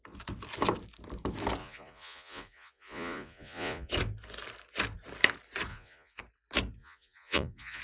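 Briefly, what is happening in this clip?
Hands kneading and folding glossy white slime mixed with foam beads, making a quick, irregular run of sticky wet clicks and pops as the slime is squeezed and pulled.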